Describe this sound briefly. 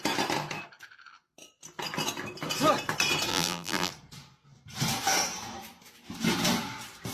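Metal pots, pans and lids clanking and clinking again and again in irregular clatters as a cat clambers over them on a kitchen stove and counter.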